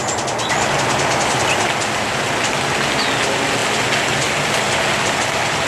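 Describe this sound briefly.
Steady outdoor garden hiss, like light rain, with a few faint high bird chirps.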